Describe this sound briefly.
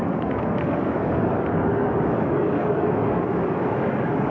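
Steady noise of city street traffic: a continuous wash of engine and tyre sound with no clear single event.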